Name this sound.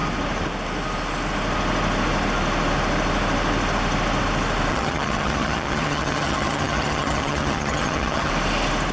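backhoe loader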